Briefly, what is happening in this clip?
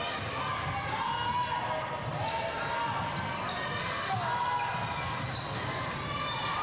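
A basketball being dribbled and bounced on a gym's hardwood floor during a game, under a steady babble of many overlapping voices from players and spectators in the hall.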